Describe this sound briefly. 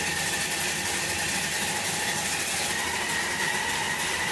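A 7¼-inch-gauge miniature railway train running steadily on the rails inside a corrugated-steel tunnel, pulled by a vertical-boiler steam engine. There is a continuous loud rumble of wheels and running gear.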